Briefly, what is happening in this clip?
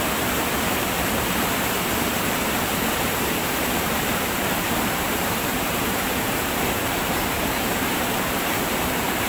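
Forest stream running over rocks: a steady rush of flowing water.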